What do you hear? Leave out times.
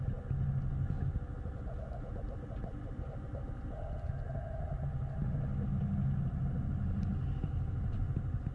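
Ship's engines running, heard from inside the hull as a steady low rumble with a hum.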